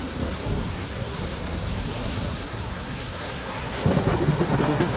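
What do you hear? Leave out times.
Steady rain with rolling thunder.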